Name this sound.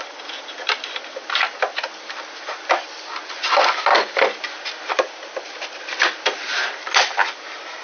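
drill parts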